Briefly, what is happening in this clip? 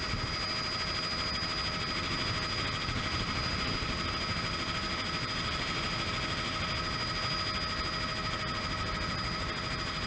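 Bell 206B3 JetRanger in flight, heard from inside the cabin: the steady whine of its Allison 250 turboshaft engine over the low, even rumble of the main rotor and airframe.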